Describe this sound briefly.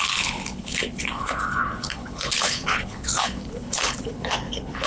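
Close-miked chewing and crunching of a fried, breaded corn dog: a dense, irregular run of crisp crackles and mouth clicks as the crust is chewed.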